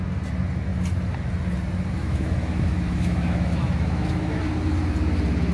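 Steady low drone of an idling engine, several low tones held evenly throughout.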